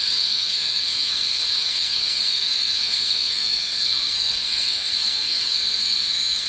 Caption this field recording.
Cicada sounds, Bird sounds, For woods, traffic sound, Zoom H2n MS+XY